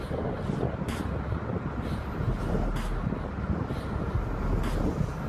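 Steady engine, tyre and wind noise of cars driving along a road.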